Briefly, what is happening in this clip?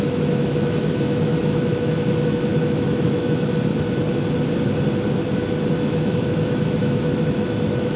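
Cabin noise of a Boeing 737-700's CFM56 turbofan engines on final approach, heard from a seat beside the engine: a steady rush with a steady whine.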